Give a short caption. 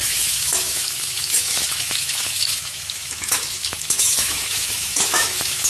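Boiled baby potatoes sizzling in hot mustard oil in a steel kadai as they are lightly fried.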